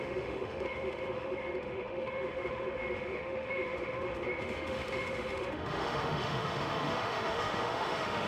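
O gauge electric toy trains running on three-rail track: a steady motor whine over wheels rattling on the rails. About five and a half seconds in, the sound changes abruptly to a different train running by, slightly louder and rougher.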